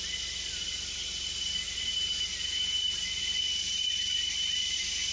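Insects calling: one steady high-pitched tone held without a break over a dense, even insect hiss, with a few faint short chirps and a low rumble underneath.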